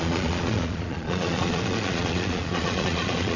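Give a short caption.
Double-stack intermodal well cars of a freight train rolling past, with a steady rumble and the steel wheels clattering over the track in a regular rhythm.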